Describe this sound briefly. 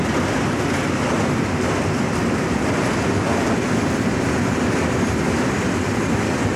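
Freight train of HŽ Cargo Eas open wagons rolling past steadily, wheels running on the rails.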